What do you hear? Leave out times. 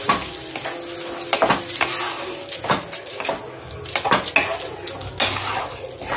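Spatula stirring and scraping a thick masala with yogurt in a non-stick kadai, with frequent short knocks against the pan.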